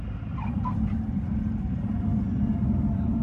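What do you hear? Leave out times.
Light aircraft's engine and propeller droning steadily, heard inside the cabin.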